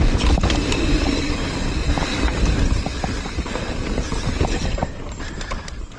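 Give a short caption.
Mountain bike riding fast over a rough, rooty trail: tyres rolling over roots and rocks and the bike rattling and clattering with many sharp knocks, over a low wind rumble on the action camera's microphone.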